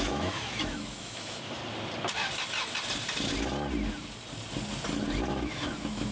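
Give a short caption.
1994 Subaru Legacy's flat-four engine cranked by the starter after four years sitting, with starting fluid sprayed into the air intake. It fires and sputters in short bursts several times but does not keep running.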